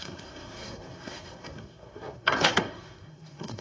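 Hand tools being handled while a short wrench is taken off a socket and swapped for a longer one, with one short sliding clatter about two and a half seconds in.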